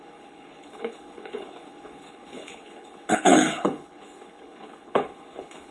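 A man's short, loud, rough throat noise just after taking a drink, about three seconds in. A couple of sharp knocks follow.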